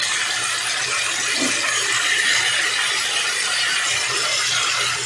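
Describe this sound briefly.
Raw chicken pieces sizzling in hot oil and onion masala in a pan, a steady frying hiss.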